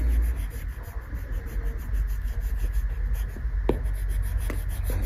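Wax crayon rubbing back and forth on paper laid on a hardback book, in quick repeated colouring strokes, with a couple of light taps about four seconds in.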